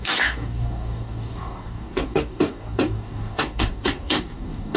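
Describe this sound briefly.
Pneumatic brad nailer firing brads into a 15 mm melamine cabinet panel.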